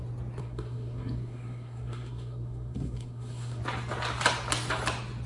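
Loose printed paper sheets rustling and crackling as they are handled and turned, a few faint touches early on and a louder run of crinkles about three and a half seconds in, over a steady low hum.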